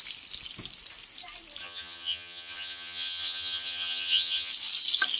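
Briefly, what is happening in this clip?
Chicken pieces sizzling in oil on a large flat griddle, with metal spatulas scraping and clicking against the griddle.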